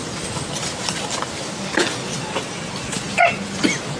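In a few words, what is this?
monkey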